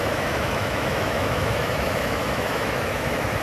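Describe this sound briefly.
Steady rushing of river rapids: white water on a river running high, with a lot more water than usual.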